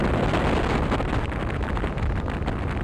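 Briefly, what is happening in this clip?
Strong wind buffeting the camera's microphone: a loud, deep, gusting rush of wind noise.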